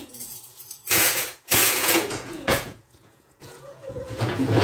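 Dishes and a dish rack being handled: a few sharp clattering knocks about a second in, then quieter handling noises near the end.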